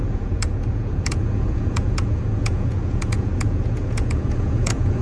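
Inside a 2009 Volvo XC90's cabin, a steady low hum runs under about a dozen short, sharp clicks from the climate-control area of the dash. The clicks come at uneven spacing, sometimes two or three close together.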